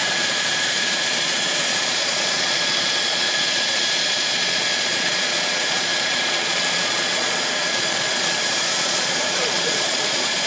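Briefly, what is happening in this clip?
Mitsubishi F-2's single F110 turbofan running steadily at ground idle during an engine run-up: an even, loud rush with a steady high-pitched whine over it, unchanging throughout.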